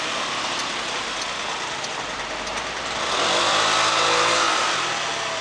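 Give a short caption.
Steady distant traffic noise.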